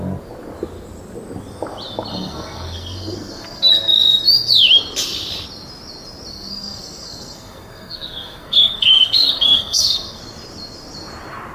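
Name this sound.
bird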